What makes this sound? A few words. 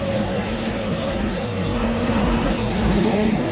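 truck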